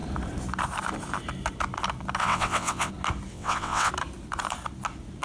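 A plastic Rubik's cube being turned by hand: a run of irregular soft clicks and clacks as its layers are twisted.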